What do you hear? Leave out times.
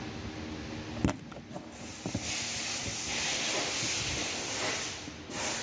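Scattered clicks and knocks of hands handling and fitting a car door latch and lock actuator assembly inside a rear door, over a steady hiss.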